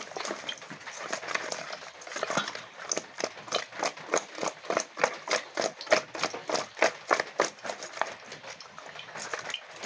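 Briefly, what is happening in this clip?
Hands rubbing salt and turmeric into raw tengra catfish in a bowl.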